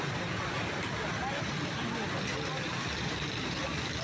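Steady urban street ambience: traffic noise with background chatter of many voices.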